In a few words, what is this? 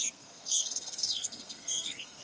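bird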